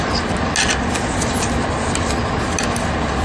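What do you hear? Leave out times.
Knitting needles clicking faintly a few times as stitches are worked, over a steady low hum.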